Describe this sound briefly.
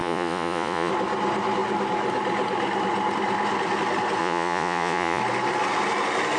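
Tatra 813 8x8 truck's diesel engine working under load on a steep dirt climb.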